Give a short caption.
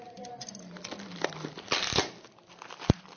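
Packing wrap and plastic being crumpled and torn off by hand as a motorcycle silencer is unwrapped.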